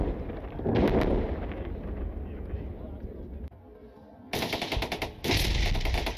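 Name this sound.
gunfire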